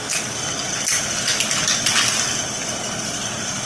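A person quietly chewing a bite of seafood-boil sausage, with a few faint, soft clicks spread through the chewing.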